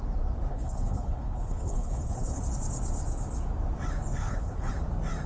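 A bird giving five short, harsh calls in quick succession, about half a second apart, preceded by a high trill, over a faint low background.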